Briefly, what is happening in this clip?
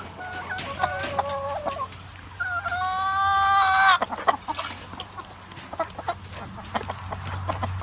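Araucana chickens clucking, many short clucks.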